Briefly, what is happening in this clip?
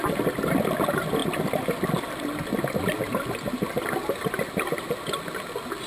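Scuba diver breathing through a regulator, three slow breaths.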